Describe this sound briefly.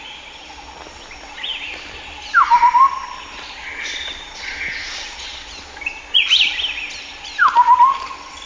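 Chestnut-headed partridge calling: a whistle sliding down.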